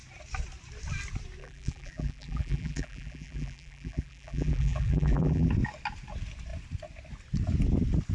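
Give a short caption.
Water buffalo grazing close by, heard as irregular low sounds of cropping grass and chewing.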